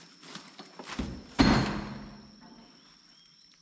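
A cardboard box being pulled out from among plastic-wrapped steel car-lift parts: rustling and knocking, then one loud thud about one and a half seconds in with a short metallic ring as it is set down on the wrapped steel ramp.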